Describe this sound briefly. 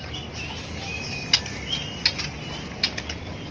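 Caged white-rumped shamas (murai batu) chirping and whistling in short phrases, with frequent sharp clicks and wing flutters from the cages, over a faint steady low hum.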